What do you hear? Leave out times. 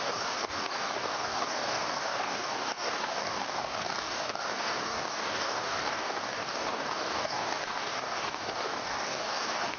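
Steady wind rush blasting the microphone together with the drone of a Stearman biplane's radial engine in cruising flight, as heard from the open cockpit.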